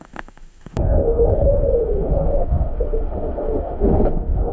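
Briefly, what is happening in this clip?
Muffled underwater water noise and gurgling picked up by cameras submerged while spearfishing.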